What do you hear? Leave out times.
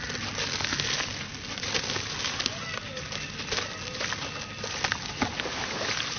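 A gritty chunk of sand-and-charcoal-ash mix crumbling in bare hands and falling into a tub of wet ash slurry: continuous crackling and gritty trickling with many small clicks.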